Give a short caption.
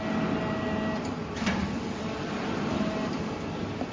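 Vertical hydraulic briquetting press running.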